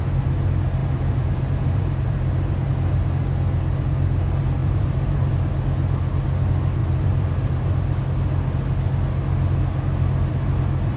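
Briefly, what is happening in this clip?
Steady low machinery hum that holds an even pitch without change, with a faint hiss above it.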